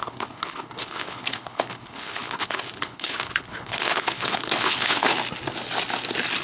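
Clear plastic shrink-wrap crinkling as it is peeled off a Blu-ray case, louder and busier from about four seconds in.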